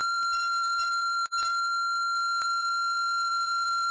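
Public-address microphone feedback: a loud, steady, high-pitched squeal held on one pitch. It breaks off for an instant near the start and again about one and a half seconds in.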